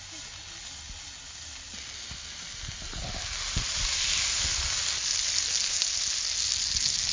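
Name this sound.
frying steak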